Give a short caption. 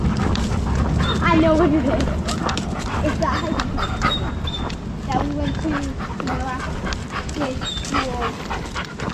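A dog panting as it walks on a leash, with scattered short clicks of steps on the paved road.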